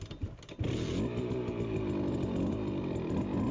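Simson moped's single-cylinder two-stroke engine running under way, its note rising and dipping in pitch a few times as it pulls along.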